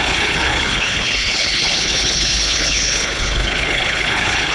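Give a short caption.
Go-kart engine at speed.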